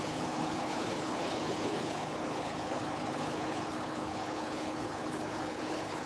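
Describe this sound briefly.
Boat engines running with a steady low hum, over the wash of water and wind in a harbour.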